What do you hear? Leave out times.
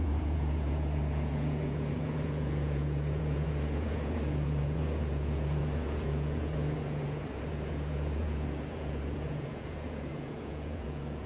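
Diesel-hauled express train rolling slowly past along a platform: a steady low diesel engine hum that grows louder as the train comes nearer.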